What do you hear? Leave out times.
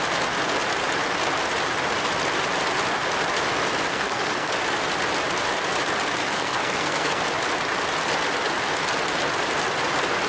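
Heavy rain falling: a steady, dense hiss that does not let up.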